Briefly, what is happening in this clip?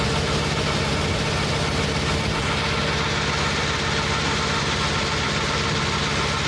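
Milking-system vacuum pump running steadily, pulling air through the clusters and milk pipeline to dry them out after washing.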